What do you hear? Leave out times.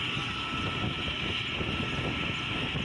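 Mi-17 helicopter running on the ground with its rotors turning: a steady, high turbine whine over a constant low, rough engine and rotor noise.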